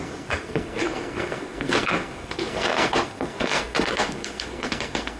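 Handling noise from a hand-held camera: an irregular string of rustles and clicks, thickest in the middle and thinning toward the end.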